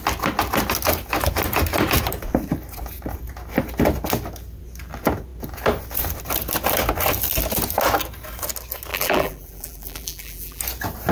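Hand ratchet wrench clicking in quick runs, with light metal clinks, as the 10 mm nuts on a car battery's terminals and hold-down strap are undone. One sharper clank about nine seconds in.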